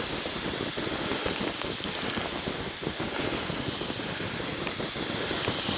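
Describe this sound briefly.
Skis running over snow.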